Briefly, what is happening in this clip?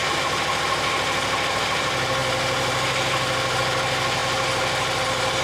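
Loncin engine of a homemade skid steer idling steadily while the loader's hydraulics are tried at idle speed, raising the loader arms.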